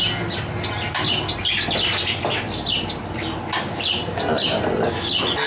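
Small birds chirping, a string of short falling chirps repeating every half second or so, with a few sharp clicks in between.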